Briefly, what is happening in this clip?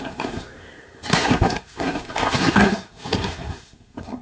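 Handling noise: a string of short, uneven rustling and knocking sounds with gaps between them.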